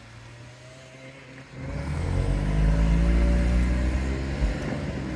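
A motor vehicle's engine passing close by: it comes in suddenly about two seconds in, is loudest for a second or two, then slowly fades.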